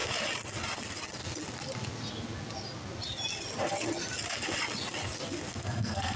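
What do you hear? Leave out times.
Handfuls of dry, gritty red sand-cement crumble sifting from the hands and pattering onto a loose pile, with lots of tiny grainy crackles.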